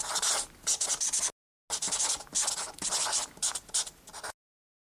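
Rapid scribbling strokes of a pen sketching. The strokes break off for a moment about one and a half seconds in, resume, and stop dead about four and a half seconds in.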